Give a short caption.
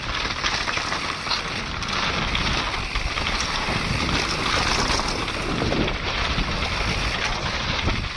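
Mountain bike descending a dirt enduro trail: wind buffeting the microphone over the steady rumble and rattle of tyres and bike.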